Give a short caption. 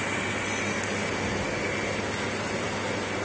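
Cube paper-wrapping machine running steadily: a continuous mechanical clatter over a constant motor hum.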